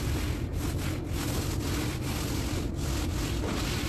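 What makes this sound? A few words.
paint pad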